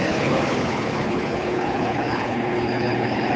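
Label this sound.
train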